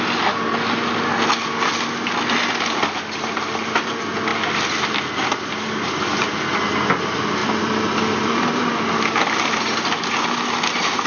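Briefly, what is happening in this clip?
Excavator bucket tearing into a fire-charred wooden house: timber cracking and splintering and debris crashing down again and again, over the steady drone of the machine's engine.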